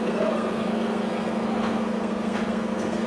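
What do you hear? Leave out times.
Steady low hum with a hiss over it, and a few faint scratches and taps of a marker writing on a whiteboard.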